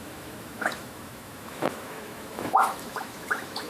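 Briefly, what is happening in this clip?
Short bubbling blips as air is blown through a straw into a ceramic pet bowl of water: a handful of separate ones.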